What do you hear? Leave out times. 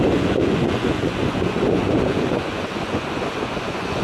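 Ocean surf washing onto a beach, with wind buffeting the microphone.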